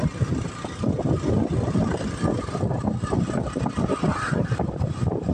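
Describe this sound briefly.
Motorcycle tricycle riding along a road: its engine runs steadily under loud, continuous wind and road noise buffeting the microphone.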